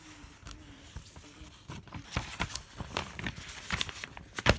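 Paper pages of a handmade notebook being leafed through and handled: rustling with quick flicks, and a sharp, loud flick about four and a half seconds in.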